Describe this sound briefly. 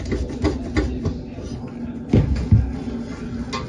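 Small clicks, taps and rustles of gloved hands handling a furnace hot surface igniter and its wires.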